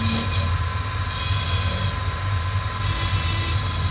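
Belt-driven wood lathe running steadily, a low hum with a thin high whine over it, as a row of wooden top blanks spins on the spindle. A brighter hiss comes and goes twice.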